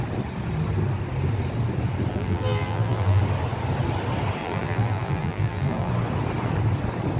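Steady low rumble of city street traffic with a short horn toot about two and a half seconds in.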